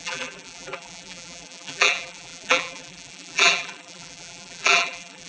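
Kitchen knife dicing garlic cloves on a plastic cutting board: a few faint cuts, then four sharp knocks of the blade on the board, unevenly spaced about a second apart.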